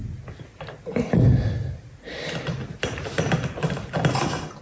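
Light clicks and taps of a piston wrist-pin clip installation tool and its parts being handled and set, with one sharper knock about one and a half seconds in.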